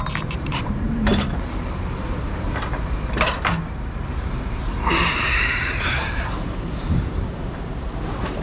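Clicks and knocks of a car roof rack being unfastened and handled on the roof, with a scraping slide about five seconds in, over a steady low rumble.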